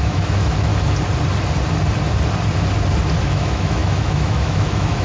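Steady sizzle of turnip and mutton bhujia frying down in an open pressure cooker on a high flame, over a low, even rumble.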